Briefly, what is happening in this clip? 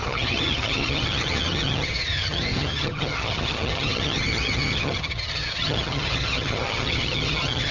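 Agama A319e 1/8th-scale electric buggy's Tekin Redline Gen 3 brushless motor and drivetrain whining, the pitch rising and falling repeatedly with the throttle, over a steady rumble of tyres and chassis on the dirt track, heard from onboard the car.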